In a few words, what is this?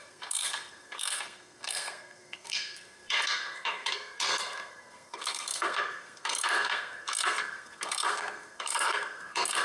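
ratchet wrench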